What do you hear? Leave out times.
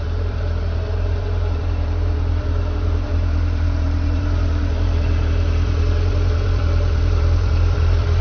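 A Kawasaki Ridge side-by-side's 999 cc inline-four engine idling steadily with a deep, even hum.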